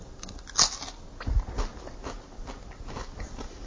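A bite into a Triscuit wheat cracker topped with cheese spread, then chewing. There is one sharp crunch about a second in, then a few fainter crunches.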